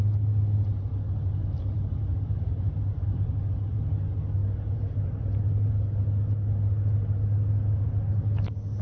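Steady low rumble of a vehicle's engine and tyres heard from inside the cab while it cruises along a highway, with one short click near the end.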